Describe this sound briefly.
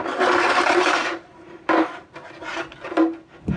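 A TRS-80 monitor's black plastic rear housing being handled and fitted over the metal chassis.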